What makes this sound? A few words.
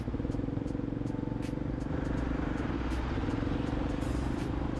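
truck engine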